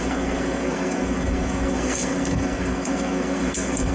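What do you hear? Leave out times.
Painter's tape being torn and pressed onto a steel skid plate by hand.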